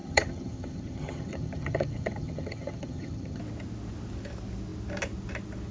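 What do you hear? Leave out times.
Scattered small metallic clicks and clinks as a screwdriver backs the action screws out of a rifle stock and a screw is handled.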